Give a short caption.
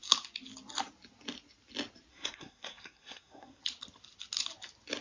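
Close-miked eating sounds of a mouthful of rice and chicken curry being chewed by hand-feeding: wet mouth clicks and smacks throughout.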